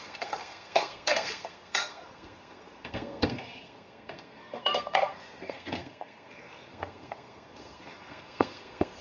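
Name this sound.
ladle and pan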